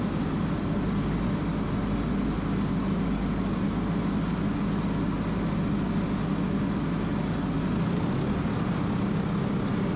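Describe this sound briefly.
Small gas engine of a straw bedding chopper running steadily as the machine chops straw.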